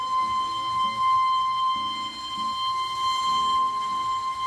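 Darjeeling Himalayan Railway toy train sounding its whistle: one long, steady blast at a single unchanging pitch.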